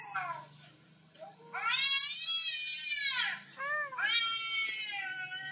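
Recorded cat meows played back from a video: a run of long, high-pitched meows, each rising then falling in pitch and lasting one to two seconds, with a short one in between. A faint steady hum sits underneath.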